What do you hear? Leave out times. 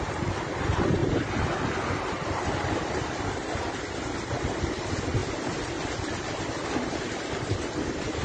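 Heavy downpour of rain and hail falling, a steady hiss.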